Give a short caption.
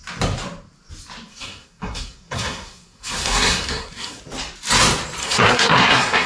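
Irregular knocks, thuds and clatter of interior wall demolition: a long steel bar, loose boards and rubble striking and dropping onto wooden floorboards.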